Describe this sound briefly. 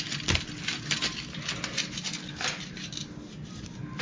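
A small kitchen knife cutting butter and tapping and scraping on the countertop, with the light crinkle of aluminium foil as pats of butter are set on it. The sound is scattered soft clicks and short rustles at irregular moments.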